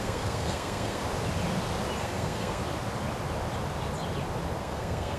Driveway-Bus
School bus comes in around 4:20. Left recorded on a few minutes before the bus arrives so there are birds and a pickup truck and wind as well as background small town neighborhood traffic noise. Recorded with a TASCAM DR-07MKII
bus, school, hydraulics, traffic, field-recording, bus-stop, engine